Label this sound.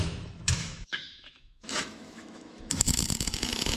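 welder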